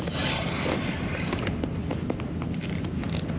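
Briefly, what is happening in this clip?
Small scrapes, clicks and short hissy bursts of hands working a spinning reel and its line, over a steady low background.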